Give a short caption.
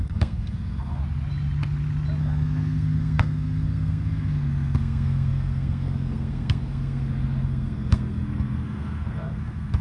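Volleyball being struck by hands and forearms during a rally.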